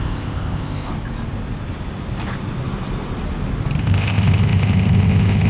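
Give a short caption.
Road traffic.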